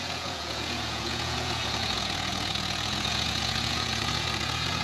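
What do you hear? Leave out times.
Swaraj 744 FE tractor's three-cylinder diesel engine running under load while it pulls a rotavator through flooded paddy mud.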